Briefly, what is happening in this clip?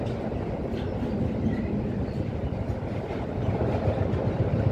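Freight train passing: a steady rumble of wagons rolling by.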